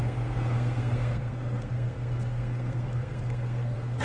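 Steady low hum under faint room noise, with no distinct event.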